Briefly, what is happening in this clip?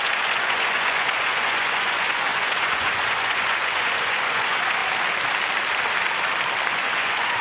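Arena crowd applauding steadily, faint.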